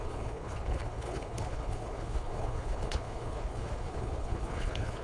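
Screen mesh and spline being worked into a Screen Tight screen track by hand and tool, giving a few sharp clicks and ticks, the loudest about two and a half seconds in, over a steady low rumble.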